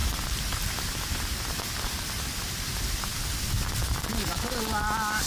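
Steady rain falling, an even hiss with scattered sharp drop ticks and a low rumble of wind. About four and a half seconds in, a person's voice is heard briefly.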